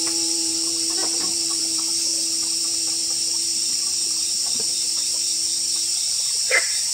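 Steady, high-pitched chorus of insects chirring. A single held low tone fades out about six seconds in, and a short sharp sound comes near the end.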